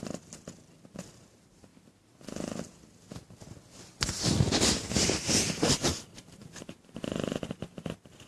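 Domestic cat purring in short spells, three in all. About three and a half seconds in, a loud rustling lasts nearly two seconds.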